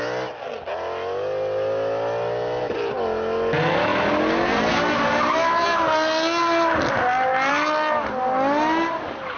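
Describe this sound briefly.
BMW E60 M5's S85 V10 engine revving hard and accelerating, its pitch repeatedly climbing and dropping with the gear changes and throttle. Tyres squeal through a burnout.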